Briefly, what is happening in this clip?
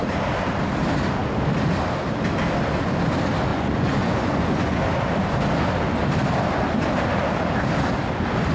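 Freight train of autorack cars rolling past, a steady rumble with wheels clacking over the rail joints.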